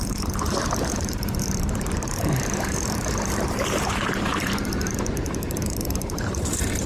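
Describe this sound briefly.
Spinning reel being cranked as a hooked largemouth bass is fought in.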